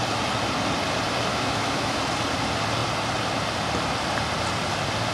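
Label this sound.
traffic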